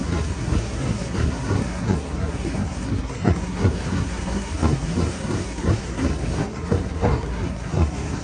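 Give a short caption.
Jaw crusher running and crushing rock: a steady low machine drone under a dense, irregular stream of cracks and knocks as stones break and clatter in the jaw.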